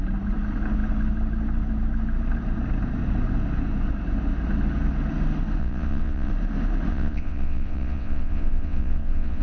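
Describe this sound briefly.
Light aircraft's Rotax 912 four-cylinder engine and propeller at takeoff power, heard inside the cabin.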